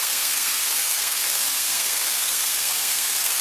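Rushing water, a steady loud hiss that does not change.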